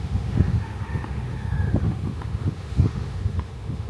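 A rooster crowing once, a drawn-out call that rises and then falls away, starting about half a second in. Beneath it, a low rumble of wind on the microphone.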